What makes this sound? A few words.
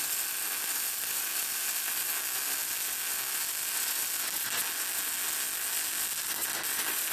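MIG welder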